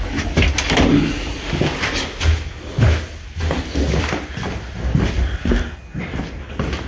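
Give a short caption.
Footsteps on bare wood floors and handling noise from a hand-held camera as it is carried through the rooms: irregular soft knocks and clicks over a low rumble.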